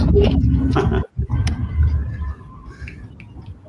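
Low rumbling handling noise on a phone recording as the phone is moved about inside a vehicle, with a voice trailing off at the start. The rumble breaks off briefly after about a second and fades out after about two and a half seconds.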